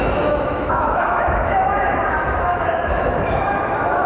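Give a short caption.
Badminton rackets striking shuttlecocks, sharp hits at irregular intervals, with sneakers squeaking on the wooden court floor. Steady chatter of many voices runs underneath, echoing in a large sports hall.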